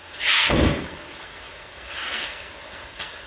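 Car bonnet shut with a single loud slam about half a second in, a short swish just before it as it drops.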